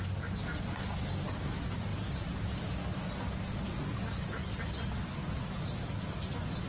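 Chicken chicks peeping in short, scattered chirps beside their mother hen, over a steady low hum, with one sharp click about half a second in.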